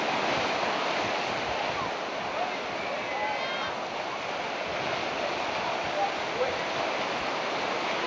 Sound effects > Other
Beach front sounds In Durban
Recorded on Durban beach front on a busy summers day. people swimming people on the beach life guards whistle
Beach, LifeGaurds, Ocean, Sea